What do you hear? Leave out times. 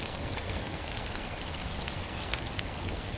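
Wood fire crackling, with frequent sharp pops and snaps, over a steady rain-like hiss.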